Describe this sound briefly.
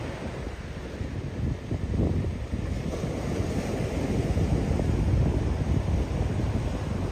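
Gulf surf breaking and washing up a sand beach in a steady rush of waves, with wind buffeting the microphone.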